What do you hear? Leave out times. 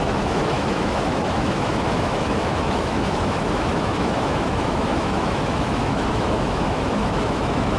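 Rushing Himalayan mountain stream pouring over boulders: a steady rush of white water.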